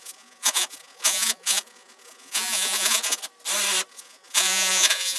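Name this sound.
drill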